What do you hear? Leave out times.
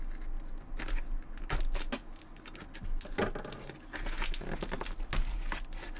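Cardboard shipping box being opened by hand: taped cardboard flaps scraping and crackling, and the product box rubbing and sliding against the cardboard, with many small knocks.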